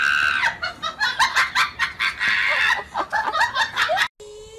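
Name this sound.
human voice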